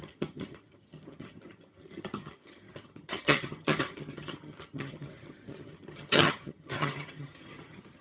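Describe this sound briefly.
A cardboard box being opened by hand: irregular scrapes, rustles and sharp taps of the cardboard flaps and packing being pulled about.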